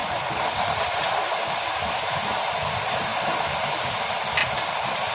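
Blower fan forcing air into a used-oil burner stove: a steady rushing hiss. A few light metallic clicks as a metal rod touches the burner, the sharpest about four and a half seconds in.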